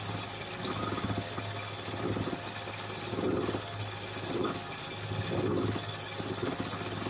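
Sailboat cockpit winch being worked by hand to bring in a line, with a rough grinding pulse about every second, over a steady low hum.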